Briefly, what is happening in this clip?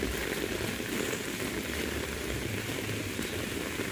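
Very heavy rain pouring down steadily, with irregular low thumps now and then.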